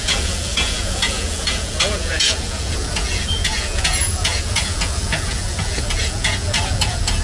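Food frying and sizzling in a metal pan while a utensil stirs it, with frequent irregular sharp clinks of metal on metal, over a steady low rumble.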